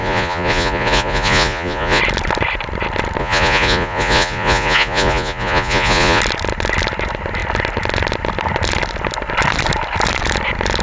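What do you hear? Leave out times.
Skis sliding through deep powder snow behind a running dog team: a continuous rough scraping and crackling, dense with sharp ticks.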